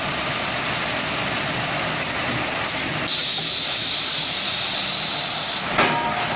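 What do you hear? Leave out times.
Wide belt sanding machine and its automatic plywood feeding line running, a steady mechanical noise with a low hum.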